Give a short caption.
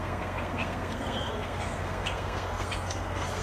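Birds calling at a wading-bird rookery: many short, high chirps and squawks scattered over a steady background hiss.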